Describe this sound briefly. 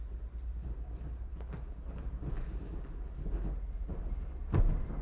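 A steady low rumble.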